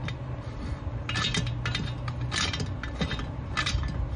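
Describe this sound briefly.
Scattered light metal clicks and clinks of a hand tool and small screws being handled on a workbench while screws are taken out of a chainsaw, over a low steady hum.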